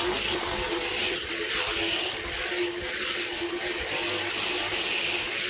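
Electric sheep-shearing handpiece running steadily, its comb and cutter buzzing as it clips the wool off a sheep.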